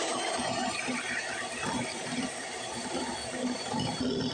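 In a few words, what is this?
hand mixer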